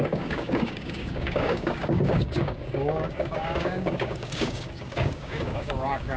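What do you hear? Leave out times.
A wire crab pot full of Dungeness crabs handled at a boat's rail: irregular knocks and clatter of the pot and crabs, mixed with voices.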